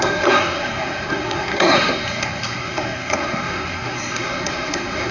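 Metal clicks and clunks from the manual handles and handwheels on the front of a Kiheung KMB-U5 bed-type milling machine as they are worked by hand. There is one loud knock about one and a half seconds in, with a few lighter ticks before and after.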